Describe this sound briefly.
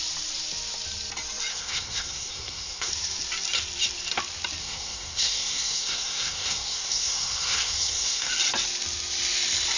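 Seasoned fish fillets sizzling on an oiled, hot Weber grill, with a steady hiss.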